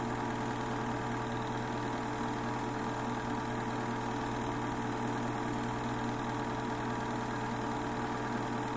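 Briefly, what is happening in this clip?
Steady, unchanging mechanical whir of a running movie projector, picked up during the transfer of a silent Super 8 film.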